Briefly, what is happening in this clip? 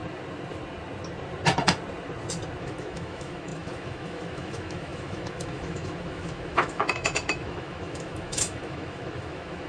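Kitchenware clinking: chopsticks, a ceramic bowl and a frying pan knocking together.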